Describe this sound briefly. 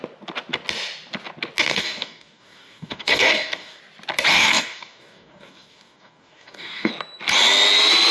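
Cordless DeWalt 8-volt gyroscopic screwdriver whirring in several short bursts.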